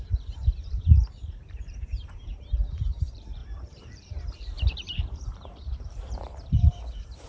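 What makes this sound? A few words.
birds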